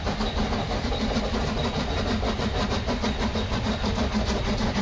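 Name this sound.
steam locomotive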